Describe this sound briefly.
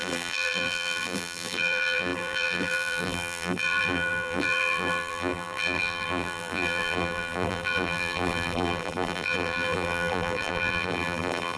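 Alco 2-8-0 Consolidation steam locomotive No. 60 working: a hiss of steam.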